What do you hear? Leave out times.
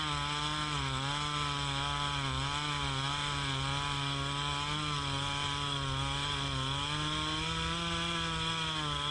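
Chainsaw running at high revs, bucking a felled tree trunk into log rounds, its pitch wavering under the load of the cut.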